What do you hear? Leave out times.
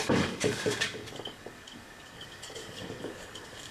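Metal stove body and bicycle brake cable being handled.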